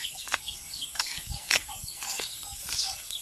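Small birds chirping in many short, high chirps, over irregular footsteps and knocks about every half second as someone walks.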